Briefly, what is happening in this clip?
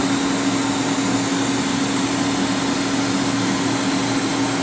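LK Machinery TC-1200 vertical CNC drill-tap center running in rigid tapping mode.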